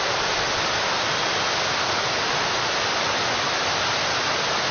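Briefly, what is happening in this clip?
Large fountain's water falling from a raised basin into the pool below, a steady, unbroken hiss of splashing water.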